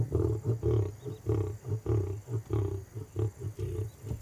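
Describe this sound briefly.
African lion growling while guarding a kill.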